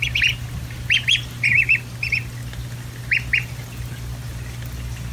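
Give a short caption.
One-week-old ducklings peeping.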